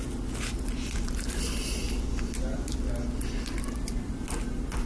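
Old, separated slime being stirred with a thin stick in a small plastic tub as activator is mixed in: faint squishing with small irregular clicks and taps, a few sharper taps near the end.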